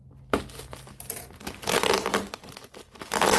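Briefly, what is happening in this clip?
Plastic parcel wrapping over black bubble wrap being crinkled and torn open by hand, in irregular bursts.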